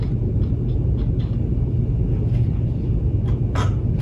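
Steady low hum of room tone with a few faint scattered clicks and taps, several of them close together near the end.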